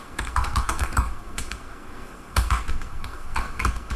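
Typing on a computer keyboard: quick runs of key clicks, with a short pause a little past halfway.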